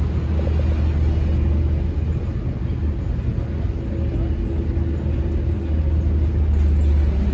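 City street traffic: cars and buses driving past, a steady low rumble with no single event standing out.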